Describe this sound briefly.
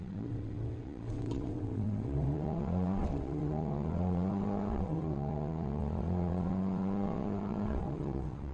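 Mercedes-AMG A35's turbocharged 2.0-litre four-cylinder engine heard from inside the cabin, its revs rising and falling with gear changes at road speed.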